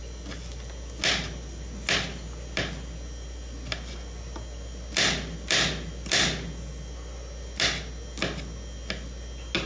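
Kitchen knife mincing garlic on a cutting board: about a dozen sharp, irregularly spaced chops with short pauses between them.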